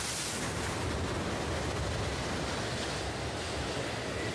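Rough storm sea breaking and washing over the bow and casing of a surfaced submarine, with wind. A burst of spray hisses at the very start, then a steady rushing wash of water with a low rumble.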